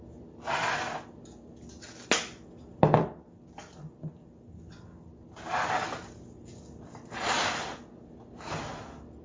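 A spice shaker shaken over a raw turkey: several short, noisy shakes of seasoning, with two sharp knocks a little over two and three seconds in.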